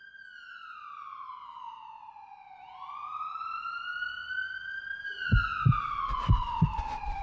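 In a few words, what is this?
siren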